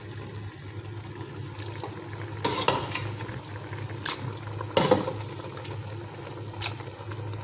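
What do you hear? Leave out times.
A metal spoon stirring and turning meat in a stainless steel pot, with irregular clinks and scrapes against the pot, some in quick clusters.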